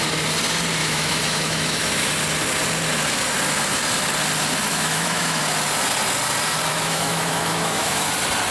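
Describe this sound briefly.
John Deere 8370R and New Holland T8.435 tractor diesel engines running hard under load as they pull 20-tonne trailers down the track.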